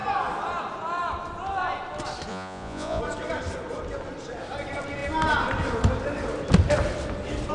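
Boxing arena sound: crowd voices and calls through the hall, with scattered sharp thuds of punches and footwork on the ring canvas, a few louder ones near the end.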